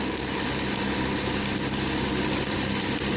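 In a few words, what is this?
electric fan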